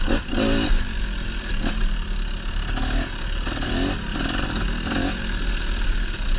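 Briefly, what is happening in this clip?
Dirt bike engine running while the bike is ridden over trail, its pitch rising and falling with the throttle, with scattered knocks and rattles from the bike over rough ground.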